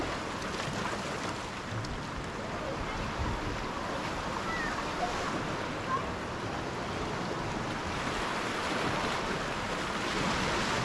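Ocean surf washing in as a steady rush, swelling louder about nine and a half seconds in.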